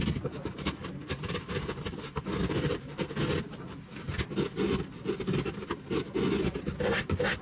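Hand chisel paring thin shavings off mahogany in short scraping strokes, then a hand plane taking quick back-and-forth strokes across the wood near the end.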